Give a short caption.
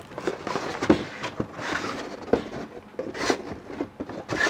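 Handling noise from a cardboard box and a power cable: rustling with scattered light clicks and knocks.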